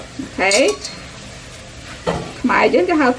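Kitchen scissors snipping soaked glass noodles over a stainless steel bowl, with a sharp click near the end, under a woman's voice talking on and off.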